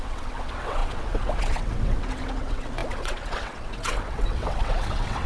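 Water rushing and splashing along a sailing yacht's hull as it moves through the sea, over a low steady rumble.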